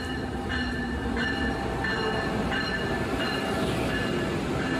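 Train moving nearby with a low rumble that grows louder, its bell ringing steadily at about one and a half strokes a second.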